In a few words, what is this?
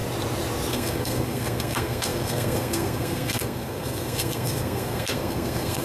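playing cards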